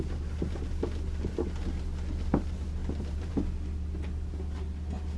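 Hands and a cloth working over a waxed wooden cabinet top: scattered light taps and rubbing, with two louder knocks about two and a half and three and a half seconds in as the wood is gripped and moved. A steady low hum runs underneath.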